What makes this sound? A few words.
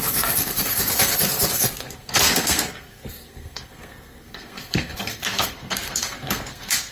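grater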